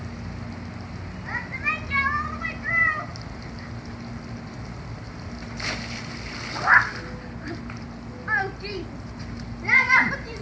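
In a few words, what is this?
child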